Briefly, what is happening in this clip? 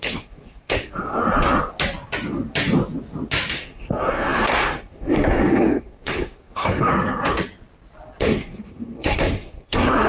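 Chalk on a blackboard as words are written: faint irregular taps and short scratching strokes.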